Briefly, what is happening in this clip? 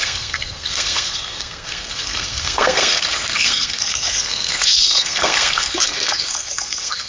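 Water splashing in a shallow stream as juvenile Japanese macaques play in it, in several separate bursts over a steady running-water hiss. Small birds chirp briefly now and then.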